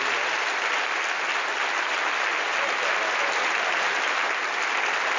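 Concert audience applauding steadily, a dense clatter of many hands clapping.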